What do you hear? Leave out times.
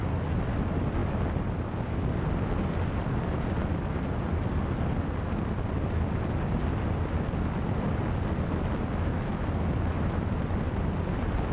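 Steady rush of wind over the microphone mixed with the steady drone of a light single-engine propeller plane's engine and propeller in flight.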